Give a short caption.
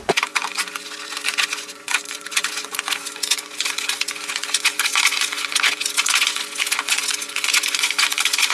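Toy packaging being opened by hand: cardboard, plastic and paper packing crinkling and rustling, with many sharp clicks throughout. A faint steady hum lies underneath.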